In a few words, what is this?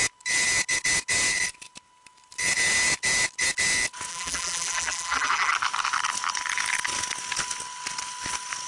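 sewing machine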